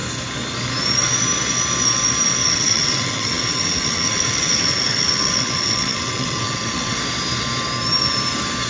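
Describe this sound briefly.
High-speed dental air-turbine drill whining.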